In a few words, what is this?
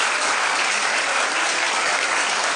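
applause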